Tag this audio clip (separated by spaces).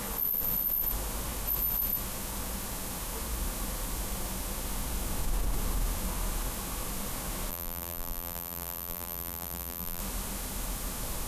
weather wind whistling gusts storm window rattling